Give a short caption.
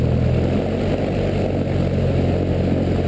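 Cessna 172R's four-cylinder Lycoming engine idling as the plane rolls out on the runway, its note shifting in pitch a few times.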